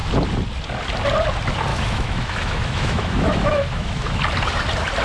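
Strong wind buffeting the microphone over the rush of water from a sailing boat under way, with a few short faint squeaks.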